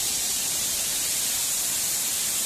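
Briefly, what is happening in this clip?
Waterfall pouring down a rock face into a pool: a steady rushing hiss of falling water.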